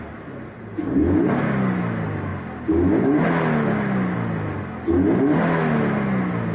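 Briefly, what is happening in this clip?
Toyota 86's FA20 2.0-litre flat-four engine revved at standstill, heard from inside the cabin.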